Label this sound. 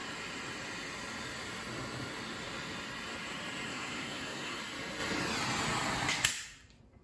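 gas torch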